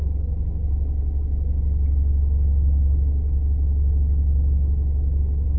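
Vehicle engine idling while stationary, a steady low rumble heard from inside the cabin.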